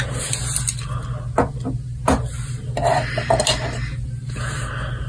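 Stainless Leatherman multitools being handled: a few sharp metal clicks, spread out, as slip-joint screwdriver blades snap shut and are opened, with soft rustling of hands between them.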